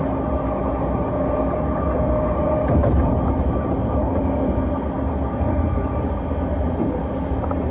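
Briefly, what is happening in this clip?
Passenger train running along the track, heard from on board.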